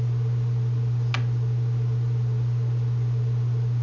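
A steady low hum, unchanging throughout, with a single short click about one and a half seconds in.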